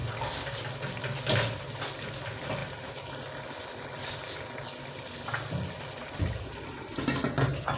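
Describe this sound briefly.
Steady watery hiss with scattered clinks and knocks of pots and utensils.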